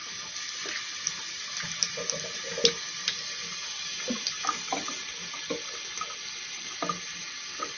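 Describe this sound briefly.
Thin stream of water running steadily from a tap into a basin, with small splashes and ticks scattered throughout.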